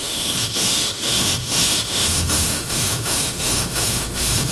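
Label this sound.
wire brush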